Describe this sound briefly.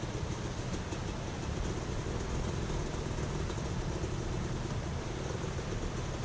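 Two-stroke 300 enduro dirt bike engine idling steadily, over the steady rush of a rocky creek.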